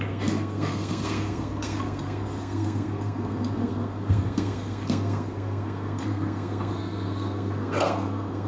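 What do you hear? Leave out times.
Metal ladle stirring and scraping a thick, nearly cooked soybean and potato curry in a large metal kadai, with scattered clinks against the pan and the curry squelching as it simmers. A steady low hum runs underneath.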